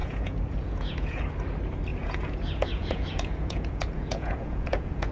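A spoon stirring a thick quark-and-sour-cream mix in a metal bowl, clinking and scraping against the bowl in irregular sharp clicks.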